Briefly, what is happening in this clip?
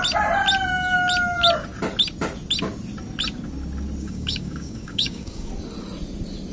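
Scaly-breasted munia fledgling chirping.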